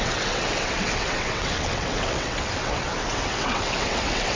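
Sea waves washing and breaking against the jetty rocks in a steady surf, with wind rumbling on the microphone.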